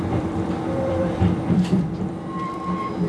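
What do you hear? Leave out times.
Izukyu Resort 21 electric train running, heard from inside the driver's cab: a steady running rumble and motor hum, with occasional sharp clacks as the wheels pass over points and rail joints.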